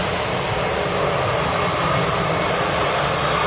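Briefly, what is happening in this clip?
Jet engines of a Boeing 737-600 landing.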